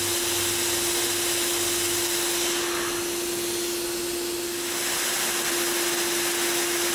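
Hot air rework station blowing: a steady hiss of air with a constant mid-pitched hum from its blower.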